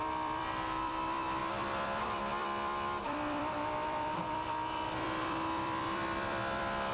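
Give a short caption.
Lamborghini Huracán Super Trofeo's V10 race engine, heard from inside the cockpit at racing speed.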